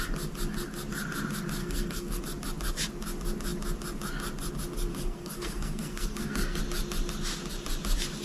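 Faber-Castell Polychromos coloured pencil scratching faintly on paper in rapid short strokes, shading fur.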